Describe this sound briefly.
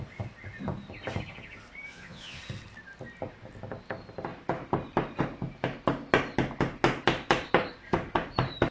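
A fork docking pizza dough.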